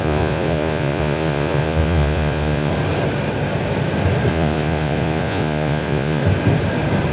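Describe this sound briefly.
Passenger train carriage running along the line, heard from inside the car: a steady rumble of wheels on rail with an occasional faint click.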